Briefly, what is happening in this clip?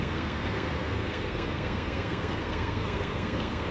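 Steady rushing noise that holds evenly throughout, with no clear breaks or strokes.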